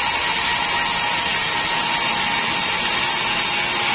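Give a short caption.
Sawmill band saw headrig running and ripping a meranti log lengthwise into boards: a steady, unbroken machine whine with fixed tones over the noise of the cut.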